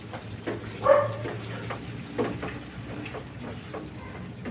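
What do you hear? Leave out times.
Coconut milk bubbling and sizzling in a pan as it cooks down until its oil separates and latik forms, with a spatula stirring and scraping the pan now and then.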